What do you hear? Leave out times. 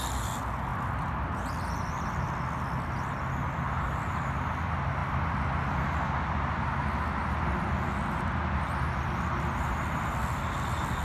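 Turnigy 1/18 scale mini electric RC stadium truck running across short grass, its motor whining in repeated bursts that rise and fall in pitch as it speeds up and passes.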